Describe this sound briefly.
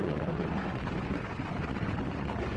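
Gorenoise track: a dense, unbroken wall of harsh distorted noise, with rough low sounds churning through it.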